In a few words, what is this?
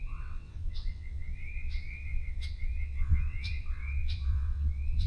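bird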